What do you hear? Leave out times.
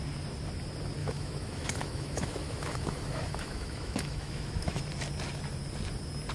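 Footsteps of a hiker climbing a dirt and rock mountain trail: irregular scuffs and clicks of shoes on sand and stone.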